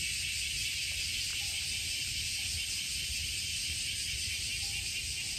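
Chorus of cicadas singing in a steady, unbroken high-pitched drone.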